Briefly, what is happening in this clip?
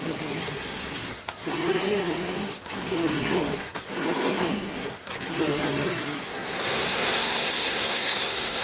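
AEG VX8 Silence bagged cylinder vacuum cleaner running on maximum suction while its floor nozzle is pushed back and forth over carpet.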